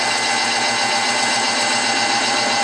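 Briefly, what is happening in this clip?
Milling machine running steadily as a 1/8-inch reamer is fed into the bore of a brass cylinder: an even mechanical hum with several fixed tones.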